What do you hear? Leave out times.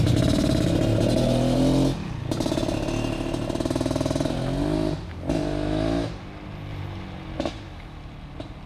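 Husqvarna TE 250 dirt bike with a freshly installed BRC 500 engine kit accelerating away.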